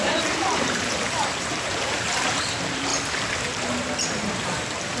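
Steady rush of brown floodwater running along a flooded street, with faint voices.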